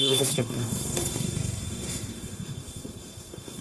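A voice briefly at the start, then faint handling of a taped cardboard box: quiet rustles and ticks of cardboard and packing tape as the box is pulled open by hand, fading almost to silence.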